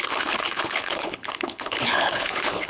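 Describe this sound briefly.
Black plastic slime pouch crinkling and rustling as it is handled and squeezed, with dense irregular crackles throughout.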